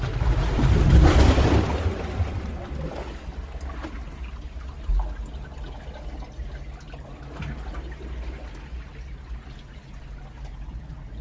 Marina District, San Francisco, CA, USA - Kris Wave Organ 2
Wave Organ sounds recorded with a Zoom
13 October